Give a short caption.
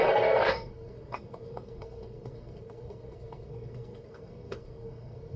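Spice jars and metal measuring spoons handled while measuring ground spices.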